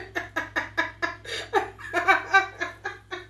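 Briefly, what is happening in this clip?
A woman laughing in a long, quick run of repeated bursts.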